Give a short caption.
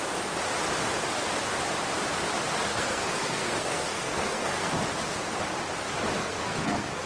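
Water rushing steadily down through an Archimedes screw turbine as the screw turns.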